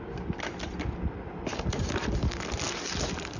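Packaging being handled: a sharp tick just under a second in, then about two seconds of crinkling and rustling of wrapping.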